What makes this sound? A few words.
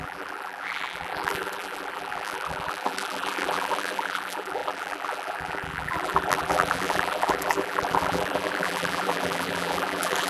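water splashing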